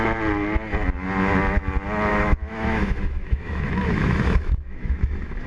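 A 250cc motocross bike's engine, heard from the rider's helmet, revving hard with its pitch climbing and breaking off about once a second as the throttle is chopped and gears change, then easing off near the end, over a rush of wind.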